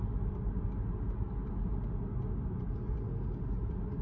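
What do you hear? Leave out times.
Steady low road rumble heard inside a car's cabin at dual-carriageway speed: tyre and engine noise of the moving car.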